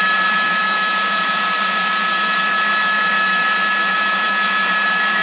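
Steady helicopter cabin noise: a constant hum with several high, steady whining tones above it, unchanging throughout.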